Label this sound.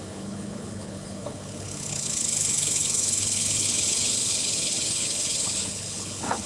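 spray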